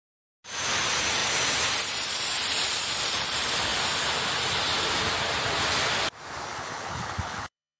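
Steady, loud rushing hiss of outdoor street ambience above a busy road, starting suddenly about half a second in. It cuts off abruptly near the end to a quieter, duller hiss.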